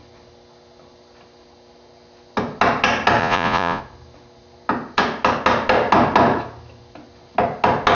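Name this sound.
mallet and chisel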